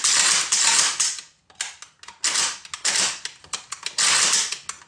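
An AK-47's action worked by hand in a function check of the just-reassembled rifle: three long stretches of sliding, rubbing metal noise with sharp metallic clicks between them.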